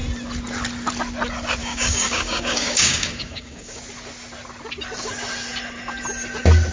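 Dog panting among rattles and knocks against wire kennel panels, with a sharp loud clank about two and a half seconds in and a heavy thump near the end.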